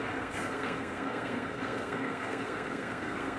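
Roll-to-sheet cutting and slitting machine running, a steady mechanical noise with a faint low hum.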